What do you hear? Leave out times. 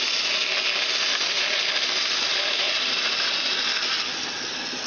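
Bandsaw cutting a curve through a thick wood slab: the blade rasps steadily through the wood, changing slightly a few times as the feed shifts.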